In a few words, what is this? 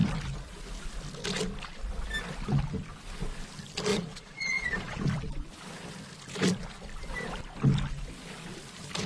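paddle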